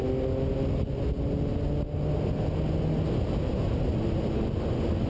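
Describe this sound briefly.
Car engine heard under heavy wind and road noise while driving.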